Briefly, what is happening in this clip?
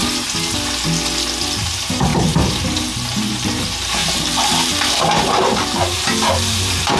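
Sliced onion, ham and eggplant sizzling in hot olive oil in a frying pan, with wooden chopsticks clicking and scraping against the pan as the vegetables are stirred.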